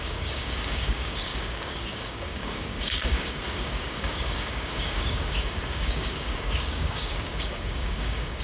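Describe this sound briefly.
Outdoor field ambience: small birds chirping in many short, high calls over a low steady rumble, broken by a few sharp clicks.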